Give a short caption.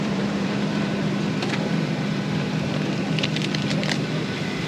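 Steady hum of a parked Boeing 737-800's cabin air and ventilation system heard inside the cabin.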